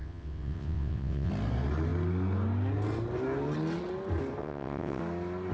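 Car engine accelerating hard, heard from inside the cabin: after a low steady rumble, the pitch climbs steadily from about one and a half seconds in. It drops at a gear change about four seconds in, climbs again, and drops at another shift near the end.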